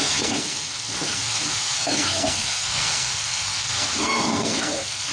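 Fried rice sizzling in a hot wok while a wooden spatula stirs and scrapes through it: a steady frying hiss with irregular scraping strokes.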